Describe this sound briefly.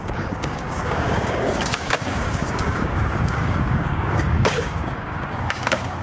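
Skateboard wheels rolling on concrete with a steady rumble, broken by several sharp clacks of the board.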